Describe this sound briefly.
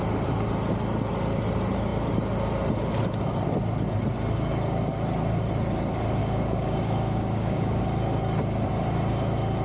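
Wilcraft amphibious vehicle's engine running steadily as it moves between open water and ice.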